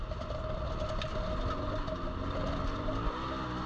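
Turbo Polaris RZR side-by-side's engine running hard off-road, its pitch rising and falling as the throttle changes, over a steady whine.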